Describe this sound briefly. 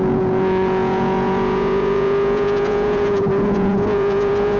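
Tuned Alfa Romeo GT engine and exhaust pulling under load while driving, heard from inside the cabin. The engine note is steady and climbs slowly.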